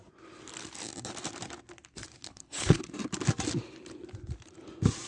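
Clear plastic wrap around a ceiling fan motor crinkling as the motor is handled, in uneven crackles with a louder rustle near the end.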